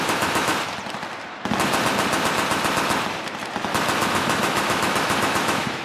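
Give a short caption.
Full-auto machine gun fire, including a tripod-mounted water-cooled belt-fed machine gun.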